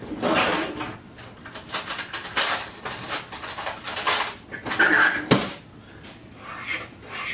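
A kitchen drawer pulled open and metal utensils clattering and clinking as someone rummages through them, with a sharp knock about five and a half seconds in.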